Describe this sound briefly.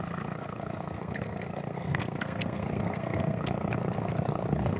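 Sea ambience on a small boat: steady wind and water noise with a low, even hum and a few faint clicks.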